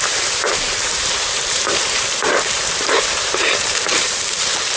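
Chopped onions and peppers sizzling in a wide, shallow black metal pan, a steady hiss. A wooden spatula scrapes across the pan about six or seven times as they are stirred.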